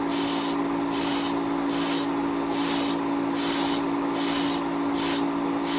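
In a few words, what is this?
airbrush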